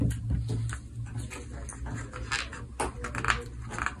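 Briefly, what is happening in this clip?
Light scratches, taps and rustles of a pen on notebook paper and of sticker sheets being handled, irregular.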